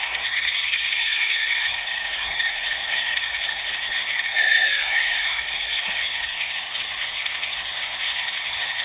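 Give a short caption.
OO gauge model Class 47 diesel locomotive with a DCC sound decoder, hauling a rake of coaches along the track: steady mechanical clatter and rattle of the wheels and drive on the rails.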